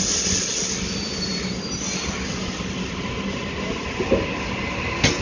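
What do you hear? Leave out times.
Sydney Trains electric suburban train pulling out of the platform: its traction motors whine, rising in pitch as it gathers speed.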